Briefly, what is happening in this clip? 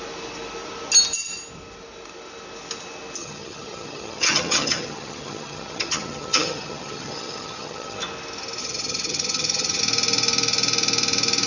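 Sharp metallic clicks and knocks of high-pressure lines and fittings being connected to a diesel injector on a common-rail test bench, over a steady hum.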